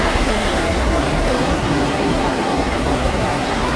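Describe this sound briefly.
Steady noise of sea surf breaking on the shore, with wind buffeting the microphone.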